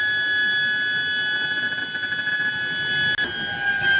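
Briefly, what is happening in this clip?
Medium-frequency induction billet heater whining.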